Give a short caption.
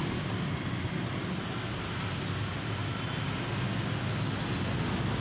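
Cleaver chopping crisp-skinned roast pork on a wooden chopping block: a run of sharp, irregular chops over steady motorbike and street traffic noise.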